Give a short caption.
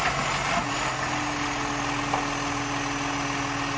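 Side-loader garbage truck's diesel engine running steadily while its hydraulic bin-lifting arm works, with a whine that comes and goes.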